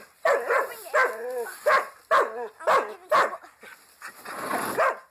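Dog barking in a string of sharp barks, about two a second, with wavering whining cries between them, a pause about four seconds in, then one more bark near the end.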